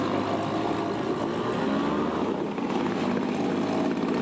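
Small outboard motor running steadily under throttle in a test tank, its pitch dipping and rising slightly partway through.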